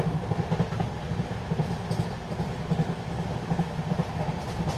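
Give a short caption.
Steady running noise of an LHB passenger coach at speed, wheels clattering on the rails.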